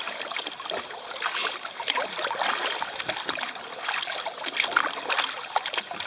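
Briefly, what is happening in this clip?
Kayak paddling: the paddle blades dip and splash, and water drips and trickles off them.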